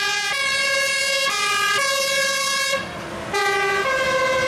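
Fire engine's two-tone siren sounding, alternating a short lower note with a longer higher note. There is a brief break about three seconds in.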